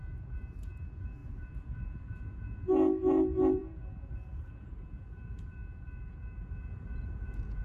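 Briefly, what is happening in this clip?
Diesel freight locomotive's air horn sounding a long blast, a short one and another long one for a grade crossing, over the low rumble of the approaching locomotives. Later come a few quick taps of the horn.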